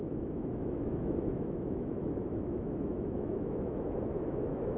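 Steady low rumbling noise, even throughout, with no distinct events.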